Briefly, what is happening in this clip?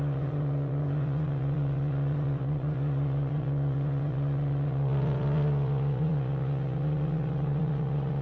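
Exhaust of a 1971 Opel Commodore A GS's 2.8-litre straight-six, recorded right at its twin tailpipes while driving. It runs at a steady low note.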